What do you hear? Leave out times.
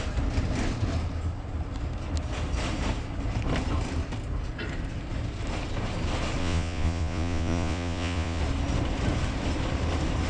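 Tram running along its track, heard from inside the car: a steady low rumble with scattered irregular clicks and knocks from the wheels on the rails.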